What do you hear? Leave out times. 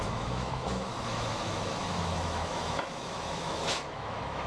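Volvo FMX 460's 13-litre diesel running under way through a broken, straight-through exhaust pipe, heard close to the stack, with road noise.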